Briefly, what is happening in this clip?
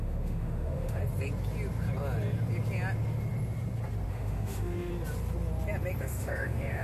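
Steady low rumble of a semi truck's engine and road noise inside the cab, with indistinct voices coming and going.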